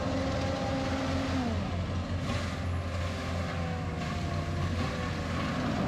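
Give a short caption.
ASV RT-120 Forestry track loader running a Fecon forestry mulching head at full speed, a steady loud engine and drum whine.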